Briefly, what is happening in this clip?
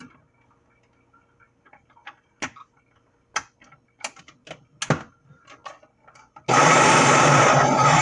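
Plastic clicks and knocks as a food processor's lid and feed-tube pusher are fitted.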